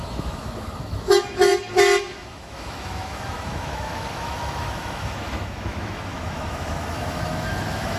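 A truck horn gives three short toots in quick succession, about one and a half seconds in, as a reply to the arm-pump signal for a honk. After it, steady road traffic goes on, with a faint, slowly rising whine as a heavy truck pulls away.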